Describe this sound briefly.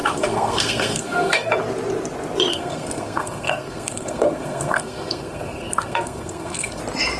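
A ladle scooping soup from a saucepan and pouring it into a ceramic soup plate: scattered clinks and knocks of the ladle against the pot and plate, with soft splashing of liquid.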